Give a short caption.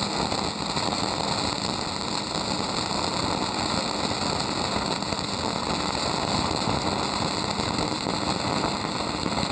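Stick (SMAW) welding with a 1/8-inch 6013 electrode: the arc crackles and sizzles steadily and loudly.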